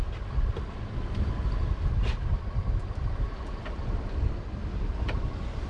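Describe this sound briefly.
Wind buffeting the microphone on a small open boat at sea, a heavy low rumble.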